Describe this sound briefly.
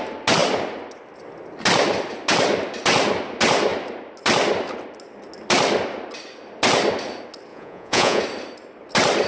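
A long gun fired in a competition string.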